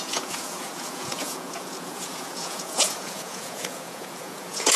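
Handling noise on a kitchen table: a few light clicks and knocks as things are moved and set down. The loudest is a short cluster of knocks about four and a half seconds in, with a brief ring.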